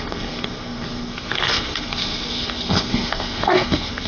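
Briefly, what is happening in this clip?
A baby mouthing and sucking on his fingers.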